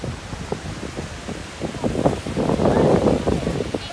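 Wind buffeting the microphone in gusts, louder in the second half, over the wash of surf breaking on the beach.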